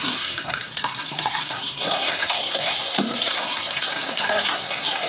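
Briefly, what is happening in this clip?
Water poured from a plastic watering can into a potted plant's soil.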